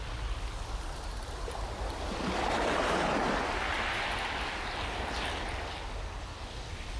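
Sea waves breaking and washing, one swelling to its loudest about two and a half seconds in and then fading, over a steady low rumble of wind on the microphone.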